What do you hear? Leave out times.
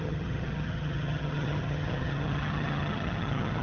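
Motorcycle engine running under way, its pitch rising and falling several times as the rider accelerates and eases off, over a steady rush of wind on the microphone.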